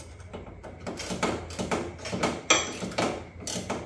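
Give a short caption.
Socket ratchet wrench with an extension clicking as bolts are tightened down, in several runs of rapid clicks with short pauses between.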